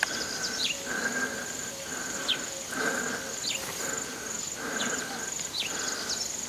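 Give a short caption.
Open tropical grassland ambience: insects droning steadily on one high note.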